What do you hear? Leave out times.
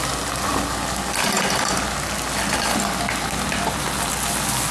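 Frozen okra poured into a hot pot of tomato sauce, sizzling steadily as it lands.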